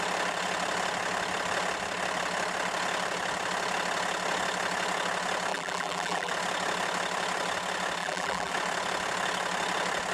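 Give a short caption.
Caterpillar C12 inline-six diesel engine of a Kenworth W900 idling steadily, heard close up with the hood tilted open.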